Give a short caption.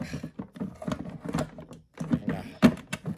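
Clear plastic dust bin of a Dirt Devil Vision Wide Glide bagless upright vacuum being worked back into its housing: a run of irregular plastic clicks, knocks and rattles.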